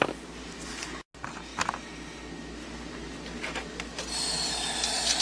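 A few clicks and clanks of tools being handled, then the hiss of a hose-fed gas soldering torch being opened, lit with a pop near the end and burning steadily.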